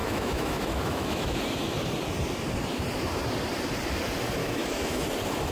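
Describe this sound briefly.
Ocean surf breaking and washing up a sandy beach in a steady wash, with wind buffeting the microphone.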